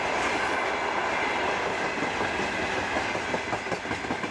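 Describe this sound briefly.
Freight wagons of a long train rolling past close by, their wheels clattering steadily over the rail joints with a continuous rumble.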